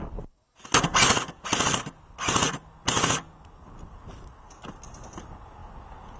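Airsoft gun fired in about five short bursts, each a fraction of a second long, over two to three seconds. The sound cuts out briefly just before the first burst.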